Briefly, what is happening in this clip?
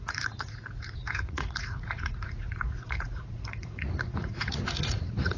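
A cat crunching dry kibble: runs of rapid crisp crunches, with short quieter pauses between the bursts of chewing.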